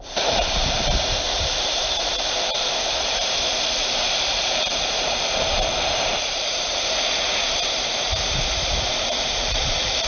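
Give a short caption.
PrimeWeld CT-520D air plasma cutter cutting through a steel propane tank shell along an angle-iron guide.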